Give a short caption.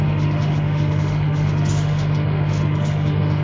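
Boat engine idling steadily, a constant low hum with no change in pitch.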